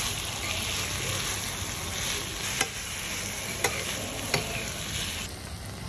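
Chicken and vegetables sizzling in a stainless steel frying pan as a metal spatula stirs them, with a few sharp clinks of metal on the pan.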